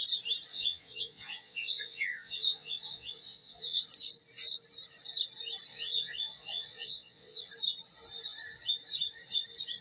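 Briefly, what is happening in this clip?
Many small birds chirping and twittering rapidly and continuously, over a faint steady hum.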